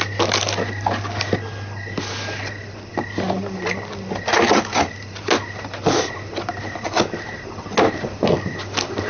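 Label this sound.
candy wrapper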